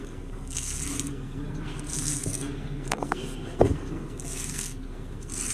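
A hand tool scraping over wet rustic-texture plaster in four short hissy strokes, with a few sharp clicks and a knock near the middle.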